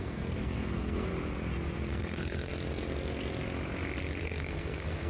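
A machine running steadily with a low, even drone.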